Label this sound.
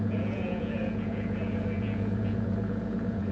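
ship engine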